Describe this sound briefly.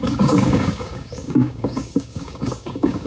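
Water splashing and dripping with irregular pattering taps as fish are shaken from a hand net into a plastic basin.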